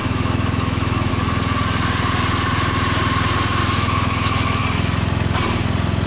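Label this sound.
ride-on mower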